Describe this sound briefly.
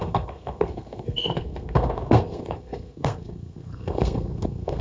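Tabby cat purring close by, the rumble swelling and fading in repeated cycles. A few sharp clicks or taps sound over it.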